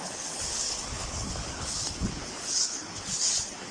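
A shallow river riffle rushing steadily, with low wind buffeting on the microphone and a few short rustles of dry grass in the second half.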